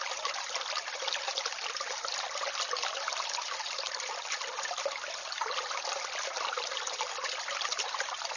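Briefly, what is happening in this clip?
Water trickling and pouring steadily.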